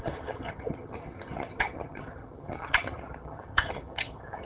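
Close-miked chewing of a mouthful of stir-fried squid, with a few sharp clicks now and then.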